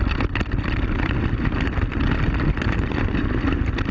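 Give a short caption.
ATV (quad bike) engine running steadily while the machine rides a rough gravel track, with frequent short knocks and rattles from the bumps.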